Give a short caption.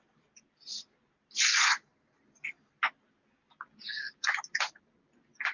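Paper handling as a large illustrated book of drawings is lifted and opened on a desk: short scattered rustles and taps.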